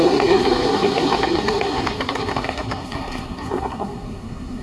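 A mechanical whirring hum with faint rattling that fades away over the first few seconds. A steady low hum holds from about two seconds in.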